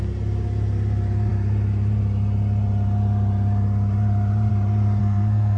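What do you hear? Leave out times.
Porsche Cayman R's 3.4-litre flat-six engine idling steadily, a deep, even hum with no revs.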